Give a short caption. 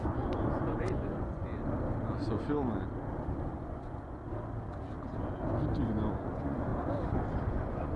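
Distant helicopters flying over, a steady low rotor-and-engine drone.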